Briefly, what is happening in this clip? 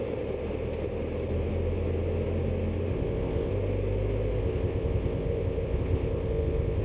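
Robin light aircraft's piston engine and propeller droning steadily, heard from inside the cockpit.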